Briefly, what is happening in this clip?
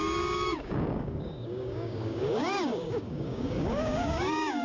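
FPV freestyle quadcopter's brushless motors and propellers whining. The pitch climbs and falls with four throttle punches.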